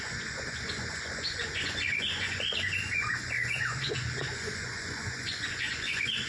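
Birds chirping in three clusters of quick, high chirps, about one and a half, three and a half and five and a half seconds in, over a steady high drone of insects.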